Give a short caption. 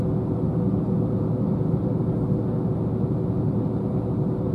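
Steady cabin drone of an airliner standing with its jet engines idling, heard from a window seat over the wing: a constant low rumble with two steady hum tones, unchanging throughout.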